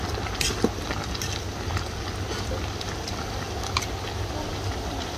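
A metal spoon stirring chicken and vegetables in a cooking pot, giving a few scattered light clinks and scrapes against the pot over a steady low rumble.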